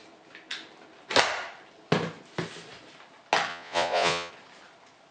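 Hard plastic clicks and knocks of the Shark IZ320EUT cordless stick vacuum's swappable battery pack being pulled out and a fresh one latched in after the first battery ran flat. There are about eight sharp clicks, spaced irregularly.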